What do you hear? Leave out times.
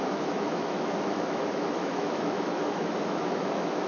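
Steady, even hiss-like background noise with no distinct sounds in it.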